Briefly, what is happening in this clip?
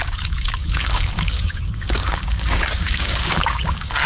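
Hands groping through shallow muddy water, sloshing and splashing in an irregular run of small splashes and squelches.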